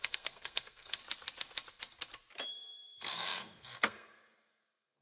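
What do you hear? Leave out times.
Manual typewriter keys clacking in fast, uneven strokes.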